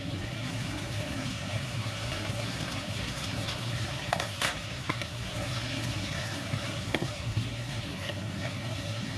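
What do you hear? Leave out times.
Octopus pieces sizzling in a nonstick frying pan as they are stir-fried, with scattered short clicks and scrapes of a wooden spatula against the pan, over a steady low hum.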